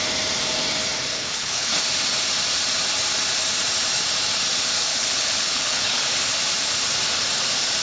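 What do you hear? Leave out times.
Turbofan engines of an Embraer E-Jet airliner taxiing at low power: a steady jet hiss and whistle with a faint constant whine.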